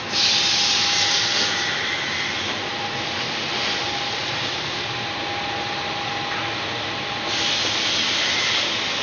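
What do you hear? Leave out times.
Automatic paper-to-grey-board laminating machine running: a steady mechanical hum with a constant whine, broken by a few louder bursts of hiss.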